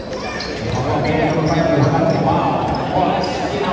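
Basketball being dribbled on an indoor court amid the voices and shouts of a crowd, in a large gym.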